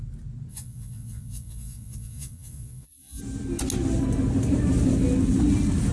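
A low steady room hum with faint clicks, then, after a cut, shop background noise with a steady rumble and hiss. Shortly after the change come two quick sharp taps, a fingernail on the plastic shrink-wrap of a small canvas, the loudest sounds here.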